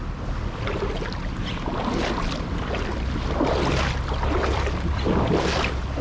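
Creek water sloshing and splashing in irregular bursts, getting louder from about halfway through, over a steady low rumble.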